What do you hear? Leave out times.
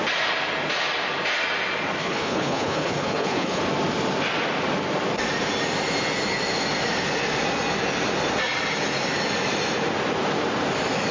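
Steady industrial machinery noise from a heavy-equipment assembly line.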